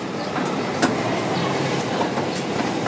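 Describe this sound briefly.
Steady outdoor city background rumble.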